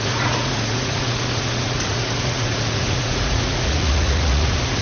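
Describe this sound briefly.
Steady hiss and low hum, with a few sharp plastic clicks scattered through and a brief rustle later on, as of Lego bricks being handled and snapped together.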